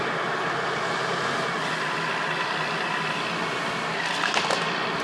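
Diesel engine of a wheeled forestry harvester running steadily, with a few sharp knocks about three-quarters of the way through.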